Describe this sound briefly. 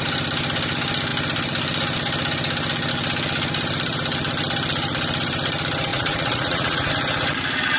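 A wood lathe's drive engine runs steadily throughout.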